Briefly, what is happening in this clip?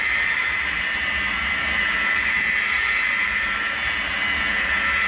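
Electric rotary polisher running steadily, its foam pad spreading polish over a car's paintwork: a constant high motor whine with a hiss.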